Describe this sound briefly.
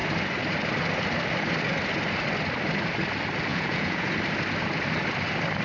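Ford Trimotor's three radial engines running on the ground, propellers turning.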